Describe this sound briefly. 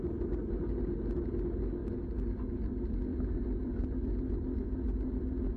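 Steady low rumble of a moving train heard from on board, wheels running on the track.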